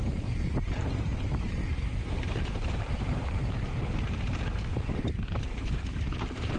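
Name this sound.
wind noise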